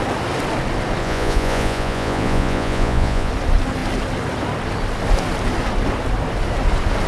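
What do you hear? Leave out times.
Wind buffeting the microphone and harbour water lapping against the jetty, with a faint steady low mechanical hum underneath.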